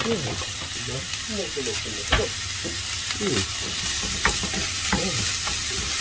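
Fried rice sizzling in a nonstick frying pan with soy sauce just poured in, while a wooden spatula stirs and scrapes through it, with a few sharp knocks of the spatula against the pan.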